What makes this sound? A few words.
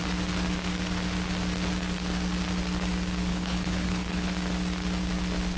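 film noise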